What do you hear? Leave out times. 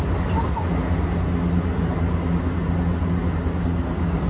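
Interior running sound of a JR West 223 series 2000 EMU motor car at speed: steady wheel-and-rail rumble with the even hum of its Toshiba IGBT-inverter-driven traction motors and a faint high steady tone.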